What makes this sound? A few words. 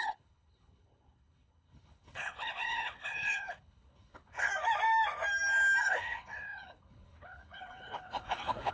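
rooster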